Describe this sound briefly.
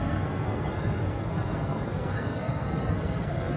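Amtrak passenger train rolling slowly past at a station platform as it pulls in: a steady rumble of wheels on rail, with a faint high squeal from the wheels above it.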